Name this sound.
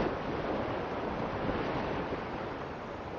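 rushing noise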